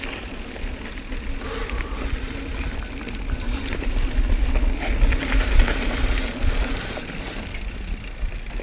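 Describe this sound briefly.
Mountain bike riding down a dirt singletrack: knobby tyres running over the dirt and the bike rattling over bumps.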